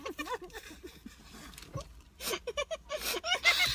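Two women's muffled, garbled voices through mouths stuffed with marshmallows, in short broken bits that get louder in the second half.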